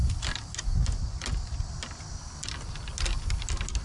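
Footsteps through grass and dry branches, with irregular twig-like clicks and snaps. A low, uneven rumble of wind buffeting or handling noise on the microphone runs under them.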